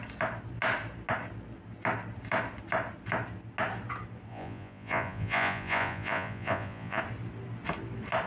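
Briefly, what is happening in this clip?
Kitchen knife chopping garlic cloves on a bamboo cutting board.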